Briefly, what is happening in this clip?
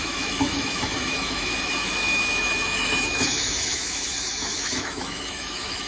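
Hightex S350 hot-air seam sealing machine running: a steady hiss of hot air from the nozzle over a machine hum.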